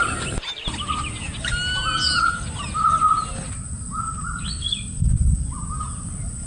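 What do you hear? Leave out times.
Several birds chirping and calling over a steady high-pitched hiss.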